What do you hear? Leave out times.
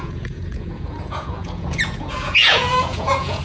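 A few short, sharp animal calls.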